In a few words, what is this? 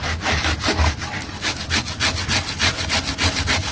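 grater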